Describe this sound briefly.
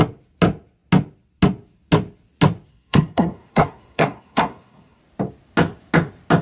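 Hammer driving nails into the wooden boards of a small pigeon house.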